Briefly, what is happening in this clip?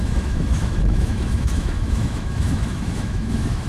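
Freight cars of a mixed manifest train rolling past at close range: a steady heavy rumble with occasional knocks as the wheels clack over rail joints, and a thin steady high whine.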